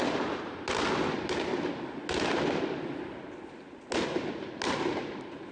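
Aerial fireworks bursting overhead: about eight sharp bangs at uneven intervals, each trailing off in a fading crackle, with two bangs close together near the end.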